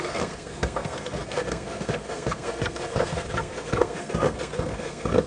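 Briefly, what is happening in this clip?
Hand tool working a fastener under a wood lathe's bed.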